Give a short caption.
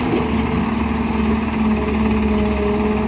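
JCB 205 tracked excavator's diesel engine running steadily alongside idling tractor engines.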